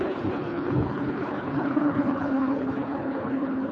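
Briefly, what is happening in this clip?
GT3 race car engines running on the circuit.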